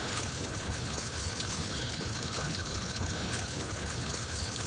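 A faint, steady noise with a low rumble and a few soft crackles.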